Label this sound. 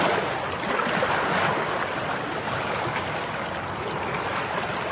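water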